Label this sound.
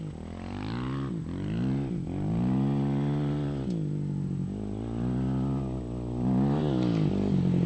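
dirt bike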